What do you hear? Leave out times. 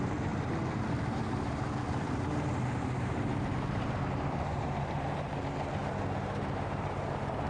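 Mini combine harvester running steadily in a rice field, its engine humming under the rattle of the cutting and threshing gear as it harvests.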